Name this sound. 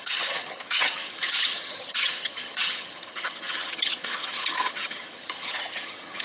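chopping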